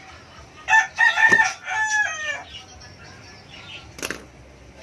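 A rooster crowing once, a call of about a second and a half that ends on a falling note. A short sharp click follows about four seconds in.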